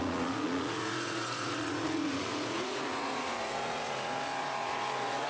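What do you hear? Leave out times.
Mega truck engines racing at high revs, their pitch rising and falling as the drivers work the throttle.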